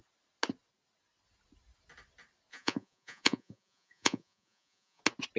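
Irregular sharp clicks, several in quick pairs, from someone working a computer, such as mouse and keyboard clicks, while switching back to a shared slide screen.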